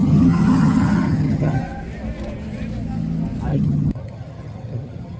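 Indistinct voices over a low, steady rumble, which cuts off suddenly about four seconds in.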